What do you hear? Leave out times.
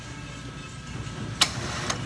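Steady low hum of machinery, with four sharp clicks or knocks spread through it.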